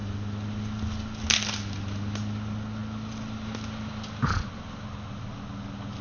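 Off-road 4x4's engine running steadily at low revs, with a sharp crack about one and a half seconds in and a heavier knock about four and a half seconds in.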